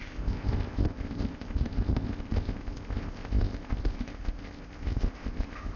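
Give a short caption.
Mountain bike ridden over a dirt forest trail.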